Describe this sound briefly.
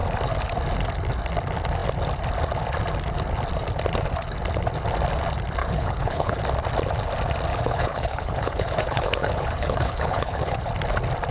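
Steady wind rush and low rumble on the microphone of a handlebar-mounted camera on a moving road bike.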